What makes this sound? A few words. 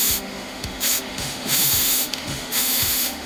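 spray can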